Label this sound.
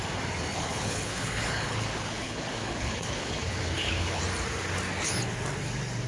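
outdoor ambience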